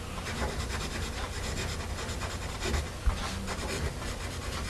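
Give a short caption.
A Paper Mate EverStrong wood-cased graphite pencil scratching across paper as it writes in cursive, a steady light rasp with a few sharper ticks.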